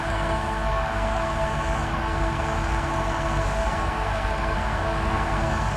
Soundscapes > Urban
Dunkerque StationEpuration
Sewage treatment plant in Dunkerque; general industrial atmosphere, with a few harmonics. A Bicycle is passing at +/- 2'. Some cicadas in the background. EM272 electret omni mics in AB stereo
atmosphere, Dunkerque, industrial, industry